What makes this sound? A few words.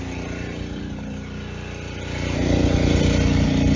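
generator engine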